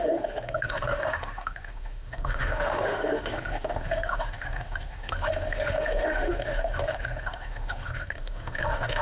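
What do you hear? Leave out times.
Muffled water rushing and gurgling against a GoPro Hero3's waterproof housing, held underwater beneath a moving kayak.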